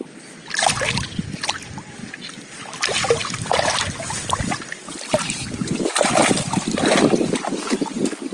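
Water splashing and sloshing in a shallow, weedy pond. There is a sharp splash about half a second in, the loudest of them, and more splashes from about three to seven seconds in.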